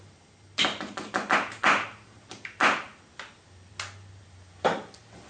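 Irregular sharp clicks and taps, about a dozen, from a white paint marker being handled over the rough casting of a vise part; the loudest comes about one and a half seconds in.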